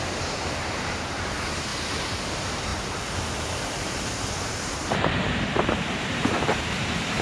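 Steady rushing noise of a waterfall mixed with wind. About two thirds of the way in the rush turns lower and duller, and a few soft crunching footsteps in snow come through.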